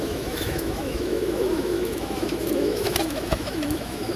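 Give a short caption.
A flock of domestic pigeons cooing, many low coos overlapping into a continuous chorus.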